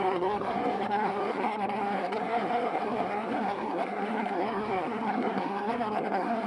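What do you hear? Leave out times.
Waverunner Mark 3 bait boat's electric propeller motors running steadily, heard underwater through the hull and camera housing. It is a constant mechanical whir with several held tones, a few of which waver and drop out briefly now and then.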